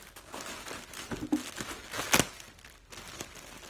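Clear plastic poly bag crinkling as it is handled and pulled open, with a sharper crackle a little over two seconds in.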